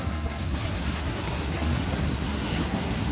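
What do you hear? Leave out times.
Freight train's covered hoppers and loaded lumber flatcars rolling past at close range: a steady, heavy rumble and clatter of steel wheels on the rails.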